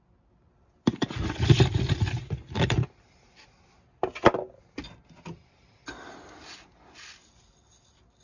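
Handling noises: about two seconds of scraping and rustling, then a few sharp knocks and clicks, then a softer scrape.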